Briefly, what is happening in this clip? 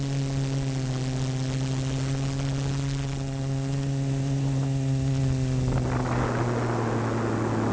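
Quadcopter drone's motors and propellers running steadily, heard from the drone's own camera as a loud multi-tone hum and whine.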